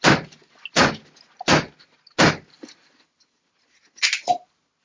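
Wine bottle held in a shoe, banged heel-first against a wall four times, thuds about 0.7 s apart, driving the cork out. About four seconds in, the cork is pulled free by hand with a short squeak and pop.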